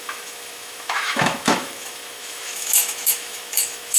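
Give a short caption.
Kitchen utensils clinking and tapping against metal cake pans as cake batter is scraped from hand-mixer beaters and a spatula into the pans.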